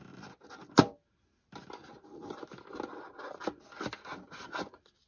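Product packaging being handled: rustling and scraping, with one sharp click about half a second in and a few lighter clicks later, dying away near the end.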